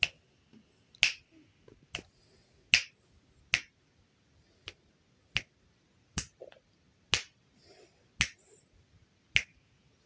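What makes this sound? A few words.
finger snap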